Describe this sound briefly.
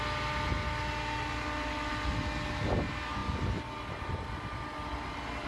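Putzmeister truck-mounted concrete boom pump running, its truck engine driving the hydraulics with a steady hum that carries a few held tones.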